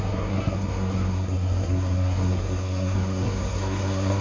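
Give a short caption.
Yamaha Fazer motorcycle engine running at a steady cruise, its pitch rising and falling gently, with wind rushing over the microphone.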